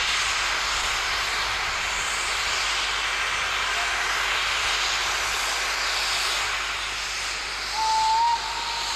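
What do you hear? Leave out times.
Steam train on a heritage line.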